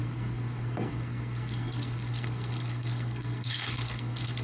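A trading-card pack wrapper being crinkled and torn open: a sharp tap about a second in, then crackling with a louder rip near the end.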